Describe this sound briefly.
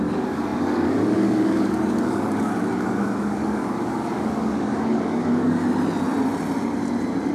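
A pack of BriSCA F1 stock cars with V8 engines running hard around the oval. Several engines are heard at once, their pitch rising and falling as the cars accelerate and pass.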